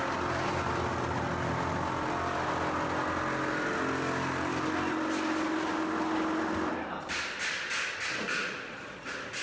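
Motors of a TUPO 8 automatic plastering machine running steadily as it climbs its mast spreading mortar on the wall, stopping about seven seconds in. A rapid run of sharp clicks or knocks follows for a couple of seconds.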